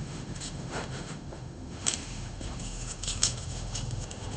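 Plastic computer cooling fans being handled and set down on a cutting mat: a few light clicks and taps, with two sharper clicks about two and three and a half seconds in.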